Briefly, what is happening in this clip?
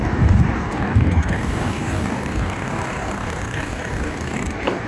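Bicycle riding.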